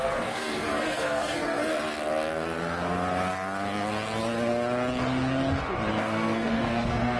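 Historic road-racing motorcycle engines at full throttle going by. One engine climbs steadily in pitch as the bike accelerates, drops back in pitch about five and a half seconds in as it shifts up, then climbs again.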